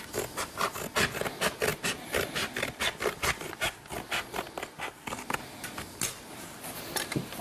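Hand caulking gun being squeezed to lay a bead of sealant, its trigger giving a fast run of faint clicks, about four a second. One sharper click comes about five and a half seconds in, then only a few scattered ticks.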